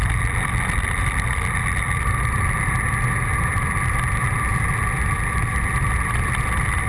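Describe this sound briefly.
Wind rushing over the microphone of a camera riding along with road cyclists at speed: a loud, steady low rumble, with a faint steady whine above it.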